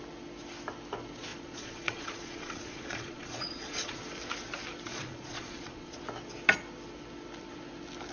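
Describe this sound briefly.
Fingers mixing finger millet and idiyappam flour with hot water in a steel bowl: soft rustling and squishing with scattered light clicks, over a faint steady hum.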